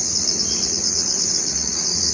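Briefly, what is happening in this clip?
A steady chorus of insects trilling high and fast, with a few short bird chirps now and then and a low steady hum underneath.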